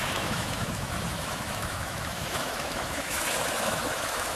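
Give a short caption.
Small waves lapping and washing over a pebble beach, with wind buffeting the microphone now and then.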